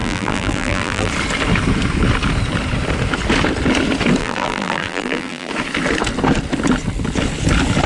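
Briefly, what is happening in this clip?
Mountain bike riding down a rough dirt trail: wind buffeting the camera microphone, with tyres crunching over dirt and rocks and the bike rattling over bumps.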